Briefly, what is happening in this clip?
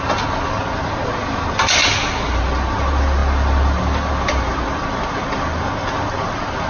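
LeBlond Regal 18" x 30" engine lathe running under power with its chuck turning: a steady low hum from the headstock drive.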